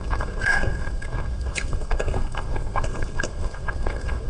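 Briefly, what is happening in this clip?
Close-miked mouth sounds of eating noodle pasta with spaghetti and Chinese glass noodles.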